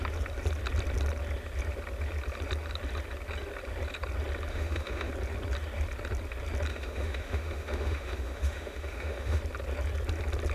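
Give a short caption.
Mountain bike rolling along a dirt forest trail, heard through an on-board camera: a steady low rumble of tyres and frame vibration with a rattling haze and a few sharper knocks.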